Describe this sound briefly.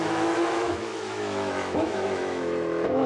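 Porsche 991.2 GT3 Cup's 4.0-litre flat-six race engine at full throttle. Its pitch climbs again and again under acceleration and drops sharply at each gear change or lift as the car passes.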